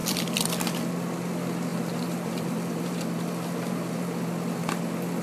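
Clear plastic wrapper crinkling for about a second as it is pulled off a small plastic toy, then a steady low hum with a faint click about five seconds in.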